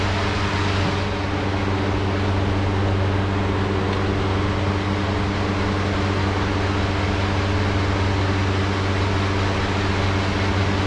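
A machine running steadily: a constant low hum with a dense hiss over it.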